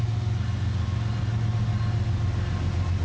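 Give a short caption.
Norfolk Southern diesel freight locomotives approach with a steady low engine drone.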